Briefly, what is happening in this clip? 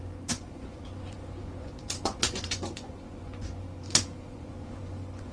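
Mahjong tiles clacking against one another as hands move and line up the tile walls: irregular sharp clicks, some single and some in quick runs.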